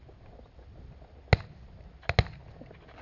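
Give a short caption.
Footsteps through dry grass with an uneven rumble of wind on a body-worn camera's microphone, swelling and fading.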